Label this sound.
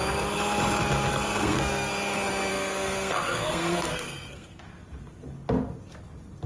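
electric mixer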